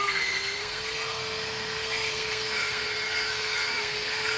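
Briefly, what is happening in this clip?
Angle grinder fitted with a wire wheel, brushing slag and spatter off flux-core weld beads on steel plate.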